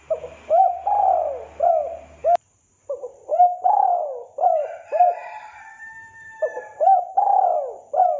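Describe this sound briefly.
Spotted dove (tekukur) cooing in about seven repeated phrases, each a quick run of several notes.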